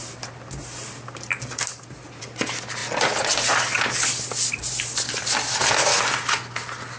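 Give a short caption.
Hands folding and creasing a sheet of thin two-coloured origami paper.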